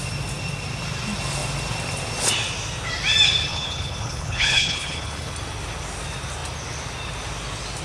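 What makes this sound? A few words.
animal calls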